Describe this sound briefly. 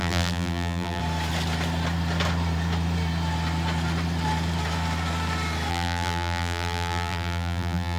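Bobcat compact track loader's diesel engine running steadily, with a whine that wavers in pitch.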